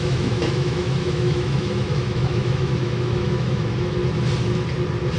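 Kitchen extractor hood fan running with a steady hum and rumble. Now and then there are faint scrapes from a spoon stirring in a large steel pot.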